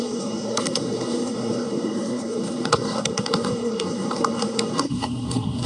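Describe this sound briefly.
Scattered sharp little clicks of a screwdriver working small screws out of a plastic servo mount, a few at a time with gaps between.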